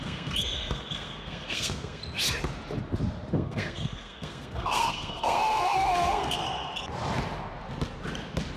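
Basketball bouncing repeatedly on a hardwood court as it is dribbled, with sneakers squeaking in short high squeals as the players cut and stop, echoing around a large gym.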